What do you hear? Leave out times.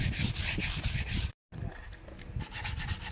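Teak speargun stock being hand-sanded with 120-grit wet-and-dry sandpaper.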